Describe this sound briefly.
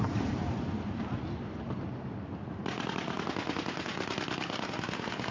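Aerial fireworks display: a dense, unbroken barrage of crackling and sharp bangs, with a few brief lulls.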